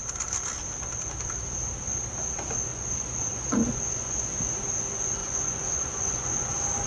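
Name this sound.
engine cranking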